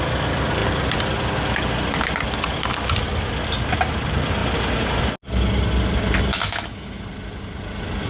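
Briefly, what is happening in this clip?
Car engine idling as a tyre rolls slowly over plastic toys.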